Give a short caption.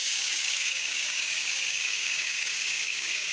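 Flour-coated fish pieces sizzling in hot oil in a frying pan: a steady frying hiss.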